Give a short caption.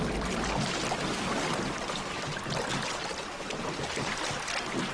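Water splashing and lapping around a wooden boat, with scattered wooden knocks.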